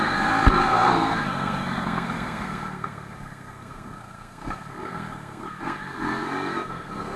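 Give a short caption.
Honda CG's single-cylinder four-stroke engine running under way, its pitch rising and falling with the throttle.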